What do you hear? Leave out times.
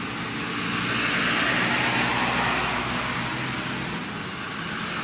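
Road traffic noise.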